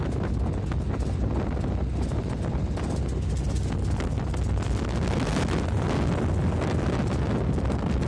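Wind buffeting the microphone in the open cargo bed of a moving Mahindra Bolero pickup, over the steady noise of the truck and its tyres on the road.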